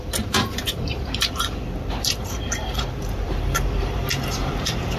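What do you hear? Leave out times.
Close-miked eating: chewing with many sharp wet mouth clicks and smacks while noodles and fish are eaten, with chopsticks clicking against a porcelain bowl. A faint steady hum runs underneath.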